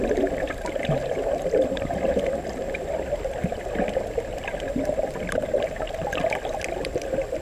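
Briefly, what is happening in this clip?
Muffled underwater sound of water moving and gurgling around a camera held beneath the surface, with scattered sharp clicks throughout.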